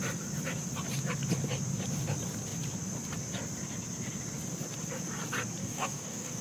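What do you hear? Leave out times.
Two dogs play-fighting on grass, a puppy and a larger adult dog, heard faintly as scattered soft scuffs and breaths over a steady high hiss.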